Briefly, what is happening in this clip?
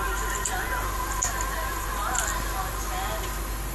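Three short sharp cracks.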